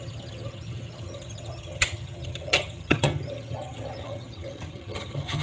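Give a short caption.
Sharp plastic clacks and knocks as the basket drawer of a Kmart Anko 1.5 litre air fryer is pulled out and handled.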